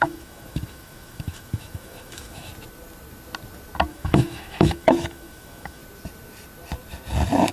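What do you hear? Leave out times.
A few sharp knocks and clicks from a hand-held stack of cube magnets bumping against an old CRT oscilloscope's screen and bezel.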